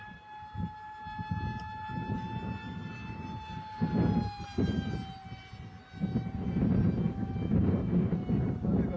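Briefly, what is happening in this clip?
Funjet RC plane's HXT 2845 2700kv brushless motor on a 4S pack spinning an APC 5x5 propeller: a high-pitched whine. Its pitch swoops up sharply and slides back down several times as the plane passes and the throttle changes. There are stretches of low rumbling noise on the microphone.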